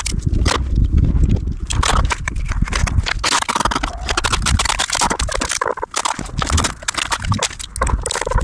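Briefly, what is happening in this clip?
Irregular clicks, taps and scrapes of hand tools: a trowel and bucket handled while cement adhesive is spread onto Styrofoam insulation boards. Low rumble of wind on the microphone underneath.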